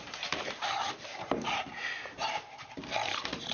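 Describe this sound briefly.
An English bulldog's breathing and grunts as it mouths and carries a long stick, with the wood knocking and scraping irregularly on wooden deck boards.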